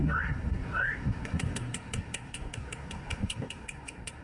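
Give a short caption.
Chow chow puppies about 25 days old giving short rising yelps and whimpers now and then.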